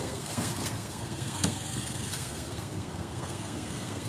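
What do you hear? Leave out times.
Steady low rumble of a motor vehicle engine running.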